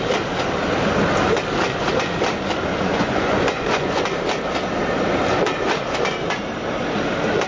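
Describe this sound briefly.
Passenger train behind a class 47 diesel locomotive rolling past, its coach wheels clicking rapidly over the rail joints.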